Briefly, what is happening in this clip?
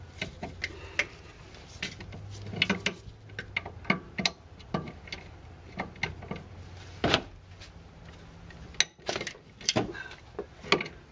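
Scattered metallic clicks and knocks of hand tools on a car's front suspension.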